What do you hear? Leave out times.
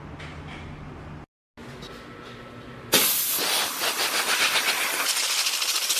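Steam cleaner gun blasting dry steam over an engine bay.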